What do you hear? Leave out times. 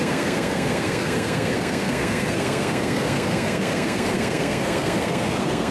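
Steady rushing of river rapids, an even wash of water noise.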